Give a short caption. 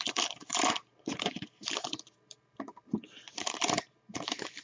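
Foil wrapper of a football trading card pack being torn open and crinkled.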